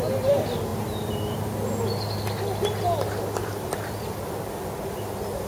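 Distant, scattered voices of players calling across an outdoor football pitch, with a few faint sharp knocks around the middle, over a steady low hum.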